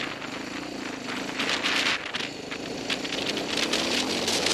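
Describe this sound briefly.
Dirt bike engine running at varying throttle while riding over sand and rocks, half buried under heavy wind buffeting on the camera microphone.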